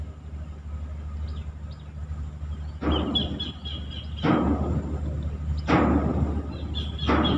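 Riverside outdoor ambience: a steady low hum, with four bursts of rushing noise about every second and a half in the second half. A bird chirps in quick high notes during the first and last bursts.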